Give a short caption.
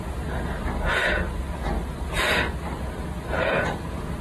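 A man's faint, sharp breaths out, one with each crunch as he curls up.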